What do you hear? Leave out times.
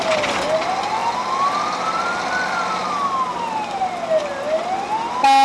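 Fire engine siren wailing slowly up and down, heard from inside the cab while the engine drives.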